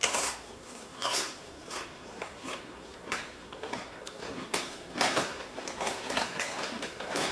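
A tortilla chip topped with hot crab dip being chewed, with crisp crunches at an uneven pace of about one a second.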